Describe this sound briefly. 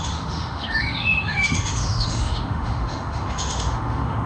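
Several songbirds chirping and singing in short, scattered phrases over a steady low background noise.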